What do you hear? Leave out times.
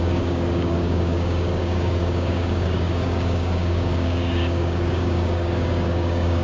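Cessna's freshly factory-overhauled piston engine and propeller running at high power in the climb, a steady, even drone with no change in pitch, held at high throttle to break in the new engine.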